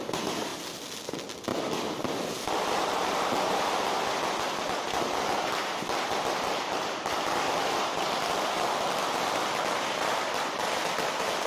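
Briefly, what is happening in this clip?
Firecrackers and fireworks going off in a dense, continuous rattle of bangs.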